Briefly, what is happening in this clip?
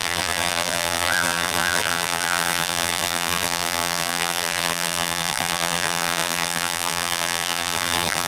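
Steady splashing and trickling of water stirred up by motorized swimming duck decoys, with a few sharp clicks.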